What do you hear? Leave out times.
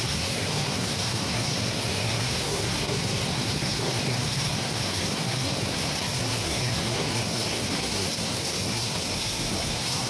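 Automatic grain cleaning and destoning machine running: a loud, steady mechanical noise with a low hum under an even hiss, as the vibrating sieve deck and blower sort the grain.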